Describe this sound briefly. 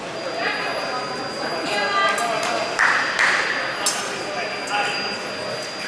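Sounds of a foil fencing bout in a large, echoing sports hall.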